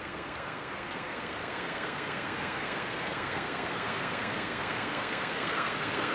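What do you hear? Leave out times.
Wind rushing steadily through the trees, slowly building in strength, with a couple of faint ticks.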